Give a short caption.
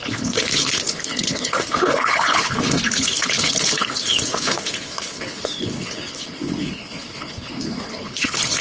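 Water splashing and dripping as a man spits out mouth-rinse water and splashes handfuls of water over his face and hair.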